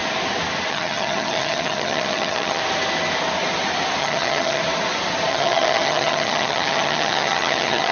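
Model trains running on the layout track: a steady rolling hum of wheels and motors with a wavering whine.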